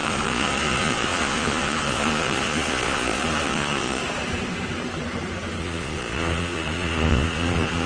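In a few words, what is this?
boat engine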